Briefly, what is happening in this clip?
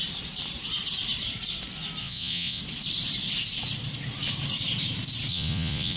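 Birds chirping: many short, high chirps in quick succession, over a steady thin high-pitched tone.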